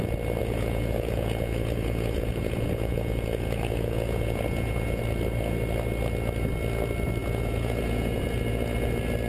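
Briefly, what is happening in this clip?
Mi-8 helicopter in flight heard from inside the cabin: the steady, loud drone of its twin turboshaft engines, rotor and gearbox, with several steady high whining tones over it.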